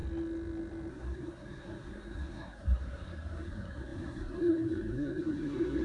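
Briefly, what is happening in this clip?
Aquarium pump humming steadily with a low rumble.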